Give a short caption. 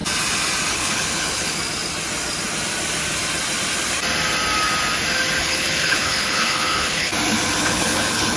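Angle grinder cutting into a skull ornament to open its mouth, a steady grinding noise.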